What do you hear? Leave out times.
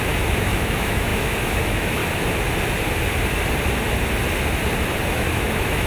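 Heavy streams of water pouring from a concrete fountain's square outlets and splashing into the pool below, a steady rush that does not change.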